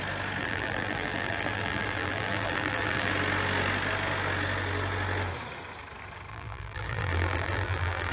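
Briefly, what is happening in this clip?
Diesel engine of a 2001 JCB 520 telehandler running with a steady low hum as the machine is driven around.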